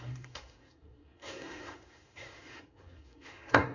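Kitchen knife slicing through the fibrous husk of a palm fruit on a wooden cutting board: several short rasping cuts, then a sharp knock just before the end as the blade cuts through onto the board.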